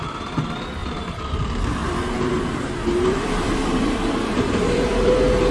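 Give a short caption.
TAIAN TLT30-8 telehandler's diesel engine running as the machine drives toward the listener, growing louder.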